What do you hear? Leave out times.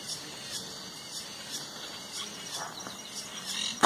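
Steady outdoor hiss on a riverbank, broken by a few sharp clicks and knocks from handling fishing gear.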